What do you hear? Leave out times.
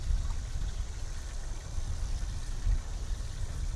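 Wind buffeting the microphone in a steady low rumble, with water lapping against the hull of a small boat sitting on the water and a faint steady high hiss behind it.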